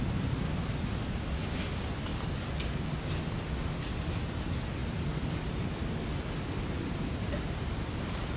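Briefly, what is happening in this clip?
Forest ambience.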